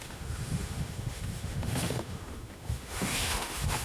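Wind buffeting the microphone on an open boat, a steady low rumble, with louder scuffs and rustles about two seconds and three seconds in as a sturgeon is handled on the towel-covered deck.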